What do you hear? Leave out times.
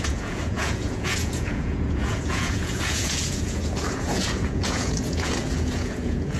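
Dead leaves being cut and snapped off a yucca.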